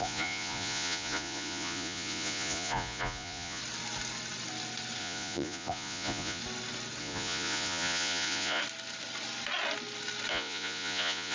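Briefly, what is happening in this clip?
Onions and cauliflower rice sizzling as they stir-fry in a nonstick pot, with a spatula clicking and scraping against the pot again and again.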